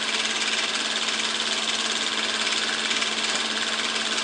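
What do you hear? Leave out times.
Film projector running.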